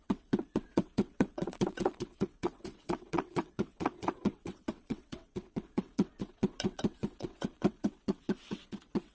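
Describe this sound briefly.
Wooden pestle pounding small green fruits in a stainless steel pot, each stroke a dull knock.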